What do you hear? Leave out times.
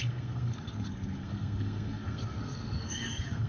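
Steady engine and road drone heard inside a moving truck's cab.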